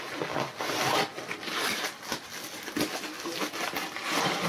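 Plastic packaging bag crinkling and rustling in irregular bursts as a wrapped accessory is handled and unwrapped, with a light tap about three seconds in.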